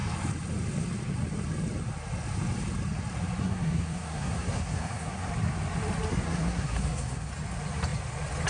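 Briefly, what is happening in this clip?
The heavy diesel engine of earthmoving equipment is running steadily with a low, even drone. Its note shifts a few times as the load changes.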